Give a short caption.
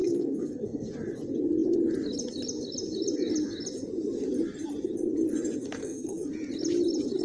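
A flock of fancy pigeons cooing together, many overlapping coos rising and falling without a break.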